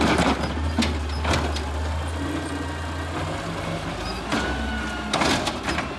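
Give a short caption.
Automated side-loader garbage truck working a cart. The diesel engine runs up and down to drive the hydraulic arm, with a rising and falling hydraulic whine, and there are several loud bangs and clatters as the cart is lifted, shaken out into the hopper and set back down.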